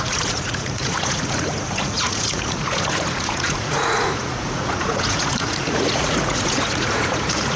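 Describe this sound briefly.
Kayak paddle blades dipping and splashing in calm river water.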